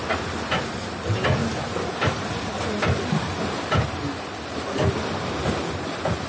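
Seashore sound: a steady hiss of surf and wind, with about seven soft knocks roughly a second apart.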